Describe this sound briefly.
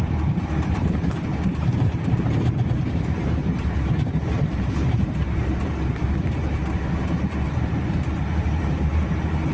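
Water tanker truck's diesel engine running steadily, heard from inside the cab, with scattered small rattles and knocks as it drives over a rough, muddy dirt road.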